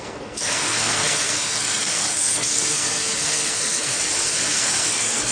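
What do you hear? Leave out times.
600 W YAG laser cutter cutting steel plate.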